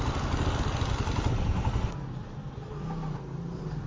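Motorcycle engine with its stock silencer running on the move, with wind and road noise. About one and a half seconds in it cuts to a quieter, steady idle with the bike standing still.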